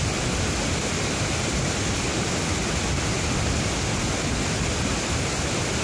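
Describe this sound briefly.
Waterfall pouring and cascading over rocks.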